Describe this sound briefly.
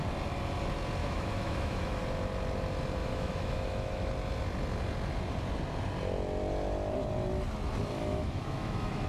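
KTM 690 SMC R's single-cylinder LC4 engine under way.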